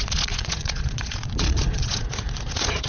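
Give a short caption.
Foil wrapper of a Topps Stadium Club baseball card pack being crinkled and torn open by gloved hands.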